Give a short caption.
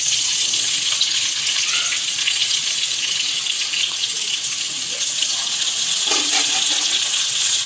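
Sliced taro root sizzling in hot oil in a metal pot, the frying hiss starting suddenly as the pieces go in and holding steady.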